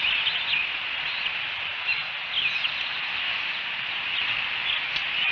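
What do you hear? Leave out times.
Bald eaglet chicks peeping while being fed.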